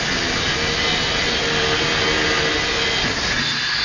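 Angle grinder with a cut-off disc cutting through steel chassis tubing: a loud, steady grinding screech with the motor's whine under it. About three and a half seconds in, the sound changes as the disc comes away from the metal.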